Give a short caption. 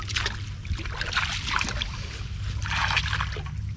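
Water sloshing and splashing in several irregular bursts, over a steady low hum.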